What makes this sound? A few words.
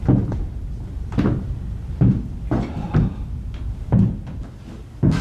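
thuds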